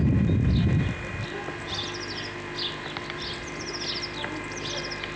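Small songbirds singing, repeating short chirped phrases and quick trills. A loud low rumble fills about the first second, and a faint steady hum runs underneath.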